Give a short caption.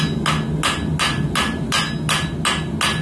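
Hand hammer striking red-hot coil-spring steel on an anvil, forging a knife blade.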